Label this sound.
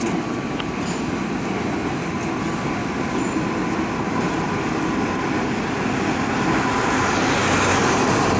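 locomotive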